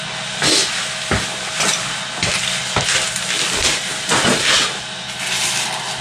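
Several separate light knocks and clicks, roughly one a second, from things being handled, over a steady low hum.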